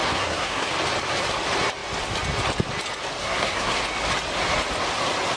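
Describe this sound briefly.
Loud, steady roar of torrential rain and storm wind in a severe thunderstorm that is throwing up a tornado.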